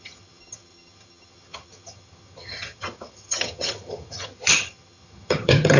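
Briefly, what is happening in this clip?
Crisp, flaky baked pastry crust crunching and crackling as it is cut with kitchen scissors.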